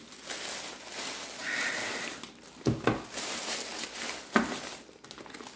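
Plastic bag of wax melts crinkling as it is handled, with two sharper clicks about three and nearly four and a half seconds in.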